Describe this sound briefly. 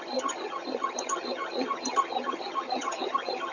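Computer mouse clicking.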